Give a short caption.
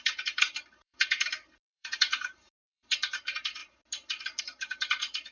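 Fast typing on a computer keyboard.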